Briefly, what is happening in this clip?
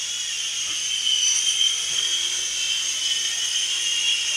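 Syma S52H toy RC helicopter in flight, its small electric motors and rotors making a high whine.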